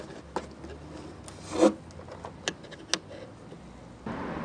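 Hands handling wiring and plug connectors inside an RC jet's fuselage: a handful of sharp clicks and rubbing, the loudest a rub and click about two seconds in. A steady hiss comes in shortly before the end.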